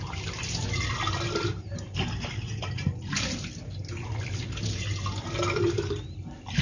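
Kitchen tap running onto a stainless steel flask being rinsed in the sink. The splashing keeps changing and briefly dips a few times as the flask is turned and moved under the stream.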